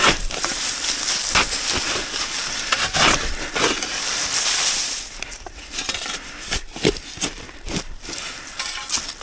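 Spade chopping and scraping into dry, root-bound soil under dry leaf litter: a series of sharp strikes, the loudest about a second in, with crunching of leaves and earth. A steady high hiss runs under it and stops about five seconds in.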